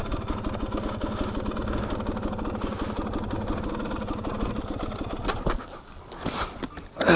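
2021 Husqvarna TE250i's two-stroke single-cylinder engine running at steady low revs, its note dropping away about five and a half seconds in. Near the end comes a short loud burst that falls in pitch.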